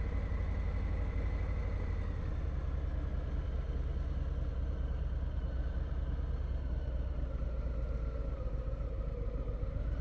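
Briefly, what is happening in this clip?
Harley-Davidson Low Rider's V-twin engine idling and running at walking pace, a steady low engine note with a fast, even pulse.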